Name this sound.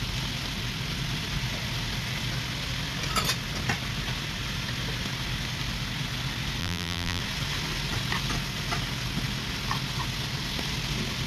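frying food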